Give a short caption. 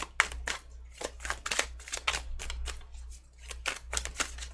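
Tarot cards being shuffled by hand.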